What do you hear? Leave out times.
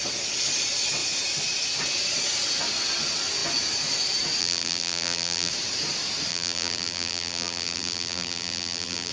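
Queensland Railways BB18¼ class steam locomotive 1089 arriving at a station platform, with a steady high hiss of steam as it passes. Its tender and train of carriages follow, rolling past on the rails with a continuous rumble.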